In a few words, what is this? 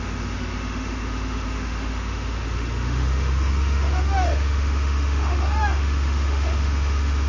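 crane engine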